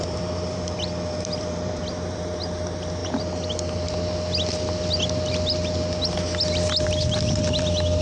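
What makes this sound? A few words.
chick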